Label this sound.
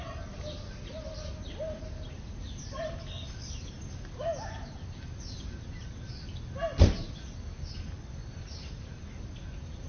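bird wings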